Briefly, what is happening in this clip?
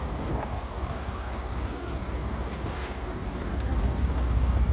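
2012 Ford F-150 pickup's engine idling steadily.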